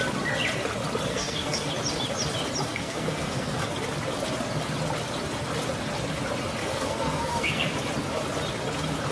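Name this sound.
bird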